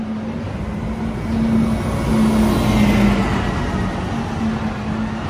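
A motor vehicle passing on a city street: a steady engine hum over traffic noise, growing louder about one and a half to two and a half seconds in and then easing off.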